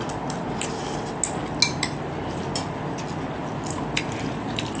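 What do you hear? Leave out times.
Close-up eating sounds.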